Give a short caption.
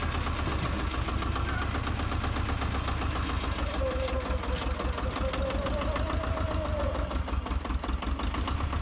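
Tomo Vinković TV 731 tractor engine running steadily, with a wavering tone that glides up and down in pitch a few times.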